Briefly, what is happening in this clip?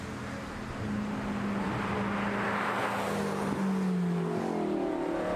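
Several sports car engines, a white Porsche 911 among them, driving past and accelerating.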